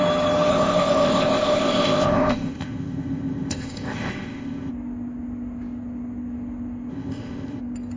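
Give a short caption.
Metal lathe turning a large steel hydraulic cylinder barrel, the carbide insert cutting with a loud, steady scraping hiss.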